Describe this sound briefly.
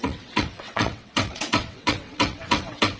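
Hammering.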